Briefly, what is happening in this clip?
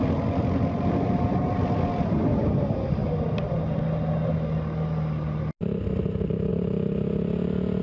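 Dirt bike engines heard from the rider's own bike, running and revving, the pitch rising and falling with throttle and gear changes.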